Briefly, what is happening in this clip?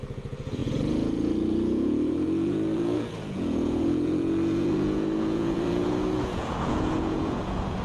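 Keller Crono 110 scooter's 110 cc engine idling steadily while stopped.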